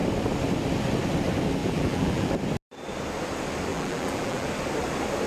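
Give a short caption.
Loud, steady outdoor bustle of traffic and crowd voices.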